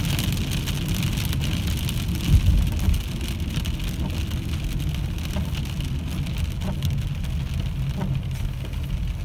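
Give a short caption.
Car driving on a wet road in the rain, heard from inside the cabin: a steady low rumble of engine and road with the hiss of tyres on wet asphalt and rain on the car.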